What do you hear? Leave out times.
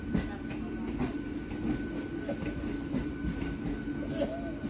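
Wheels of a suburban electric local train clicking irregularly over rail joints and points as it rolls slowly out of the station, heard from inside the coach over a steady running rumble and hum.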